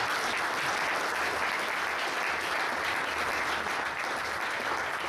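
Audience applauding steadily at the close of a talk.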